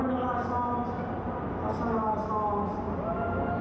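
A man's voice talking to the audience through a concert's sound system, between songs.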